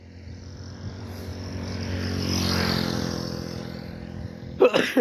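A motor vehicle passing, its steady engine note growing louder toward the middle and then fading away. Near the end comes a brief loud call that falls in pitch.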